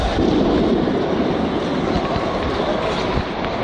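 Steady, noisy sports-hall background through a camcorder microphone, with a low rumble and no clear voices.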